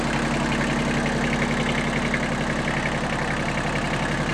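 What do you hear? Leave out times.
Kubota B1600's three-cylinder D950 diesel engine running steadily at a constant speed.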